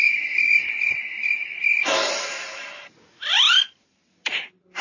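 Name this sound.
chirp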